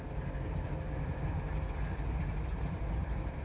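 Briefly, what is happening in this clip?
CN ES44AC diesel-electric locomotive, with its GE GEVO twelve-cylinder engine, rolling slowly past at close range. It gives a deep, steady engine rumble with wheels on the rails and a faint steady whine.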